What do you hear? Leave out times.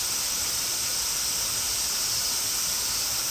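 Waterfall splashing steadily, overlaid by a continuous high-pitched buzzing of summer cicadas; the sound stays even throughout.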